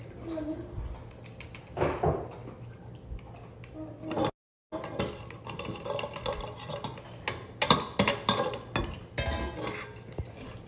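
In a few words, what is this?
potato ricer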